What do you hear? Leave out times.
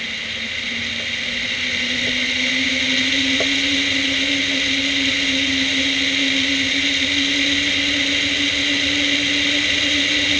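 Wind rushing past a hang glider in flight.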